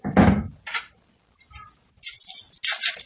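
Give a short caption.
Kitchen knife working an onion on a woven wooden plate: short bouts of hissy scraping as the knife works the onion held in the hand.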